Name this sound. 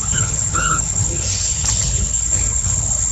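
animal call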